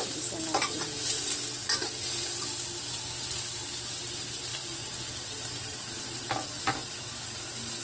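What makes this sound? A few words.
frying shrimp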